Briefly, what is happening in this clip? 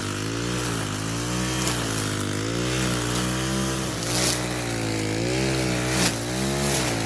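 Small electric motor of a homemade RC grass cutter running with a buzzing whine.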